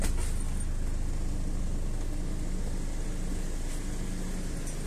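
Inside a MAZ-206 city bus under way: the diesel engine running steadily with a low hum under road noise, with a couple of brief rattles.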